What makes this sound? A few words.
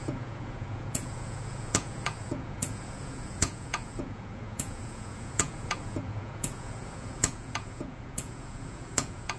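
pulse arc welder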